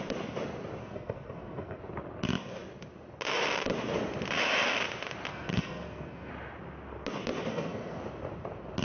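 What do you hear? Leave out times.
Mandarin Fireworks Dragon & Phoenix 500 g consumer cake firing its shots in quick succession: sharp reports and bursts.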